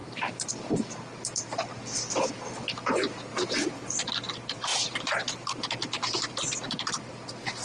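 Computer keyboard typing: quick, irregular keystrokes, with a faint steady hum underneath.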